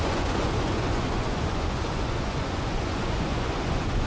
Florac, Manoir du Gralhon with a lot of wind
Florac, France, 14 July